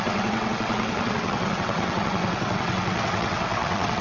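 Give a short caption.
Harley-Davidson CVO Ultra Classic's Twin Cam 110 V-twin starting and idling through its aftermarket exhaust.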